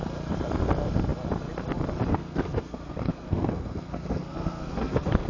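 Motorcycle engine running steadily while riding over a bumpy dirt road, with frequent sharp rattles and knocks and wind on the microphone.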